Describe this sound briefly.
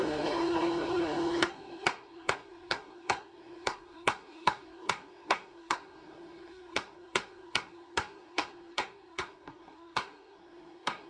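Hand-hammer blows on a white-hot wrought-iron post and collar on the anvil, forge-welding the collar in place.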